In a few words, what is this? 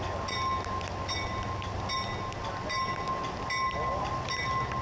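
crossing bell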